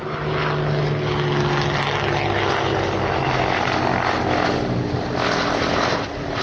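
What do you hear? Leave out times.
Hawker Nimrod biplanes' Rolls-Royce Kestrel V12 piston engines flying past in a display.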